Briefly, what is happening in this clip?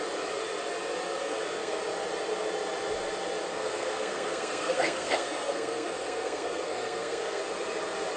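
Hand-held hair dryer blowing steadily.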